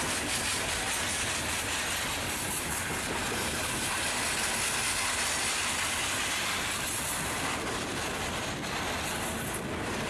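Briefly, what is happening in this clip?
Norfolk Southern coal train's hopper cars rolling past, a steady clatter of wheels over the rail joints with some wheel squeal.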